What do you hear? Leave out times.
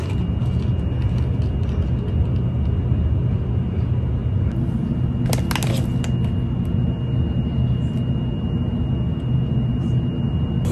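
Steady low rumble of office room noise.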